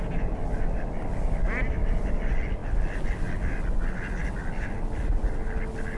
Drumsna, Co. Leitrim, Ireland - The Sunken Hum Broadcast 85 - The Chatty Ducks of Drumsna Eating Scones at Sunset - 26 March 2013
There were six ducks hanging out when I went down to the River Shannon. When the scone crumbs got thrown at them, five of the ducks happily scarfed them down but one lonely little duck was kept away from the scone in a bullying fashion by the others.
County Leitrim, Connacht, Republic of Ireland